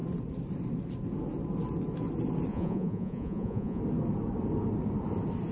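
Steady low rumbling background noise with a faint high hiss, unbroken throughout.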